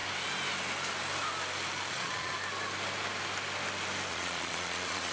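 Combine harvester engines running at a steady, even drone with a broad rumble, as a combine drives across the derby arena.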